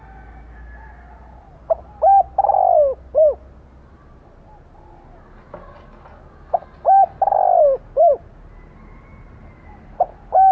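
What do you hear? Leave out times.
Spotted dove cooing.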